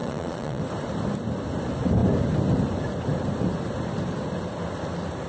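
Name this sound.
thunder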